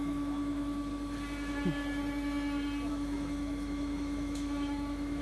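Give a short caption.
ATC CNC router's spindle running at a steady high whine while it machines a wooden cabinet door panel.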